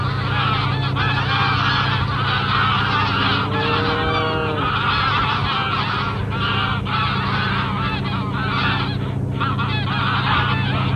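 A large flock of migrating birds flying high overhead in long lines, many of them calling at once in a dense, unbroken chorus. A steady low hum sits underneath.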